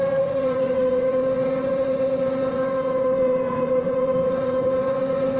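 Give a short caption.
Hydraulic winch on a scallop dredger whining as it hauls the dredge aboard, over the boat's engine and water noise.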